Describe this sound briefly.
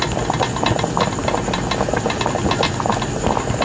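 Thick sauce simmering and reducing in a pan, with many small bubbles popping irregularly as it thickens.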